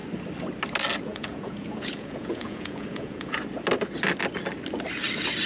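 Sharp knocks and clicks from handling fishing gear aboard a small boat, over a steady low hum of water and wind. A hiss lasting about a second comes near the end.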